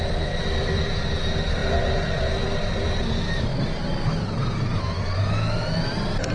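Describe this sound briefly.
Child's ride-on toy car driving along a hallway: a steady low rumble of its wheels on the floor under a whine from its motor.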